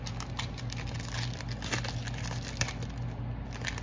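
Foil-lined Pokémon booster pack wrapper crinkling in the hands as it is worked open, a dense run of sharp crackles throughout.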